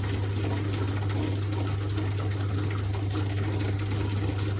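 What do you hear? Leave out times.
Aquarium filter running: a steady low hum over a faint wash of moving water.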